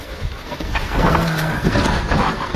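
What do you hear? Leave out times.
Electric mountain bike rolling down a rough forest trail: knobby tyres crunching over dry leaves and rocks, the bike rattling and knocking over the bumps.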